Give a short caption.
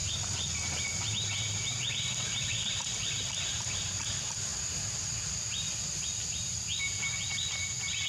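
Outdoor ambience: a steady high-pitched insect drone.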